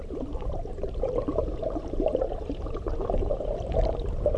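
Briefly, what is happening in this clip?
Muffled underwater rumble and gurgling of pool water picked up by a submerged camera.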